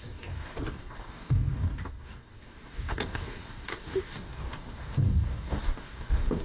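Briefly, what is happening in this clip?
Knocks, bumps and rustling as someone climbs into the rear seat of a small light aircraft's cabin, over a low wind rumble on the microphone.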